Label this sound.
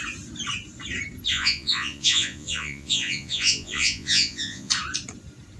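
bird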